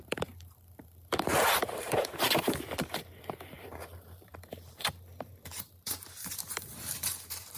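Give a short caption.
A person eating fast food fries and chicken nuggets close to the microphone: bursts of chewing, crunching and scraping, with a few sharp clicks and stretches of near quiet between.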